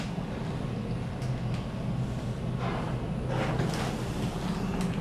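Glass elevator running down through a cruise-ship atrium: a steady low hum, with a sharp click near the end.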